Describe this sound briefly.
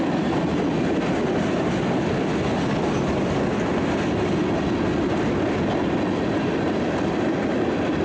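Freight cars rolling past at close range: tank cars and covered hoppers going by, their steel wheels running on the rails in a loud, steady rumble.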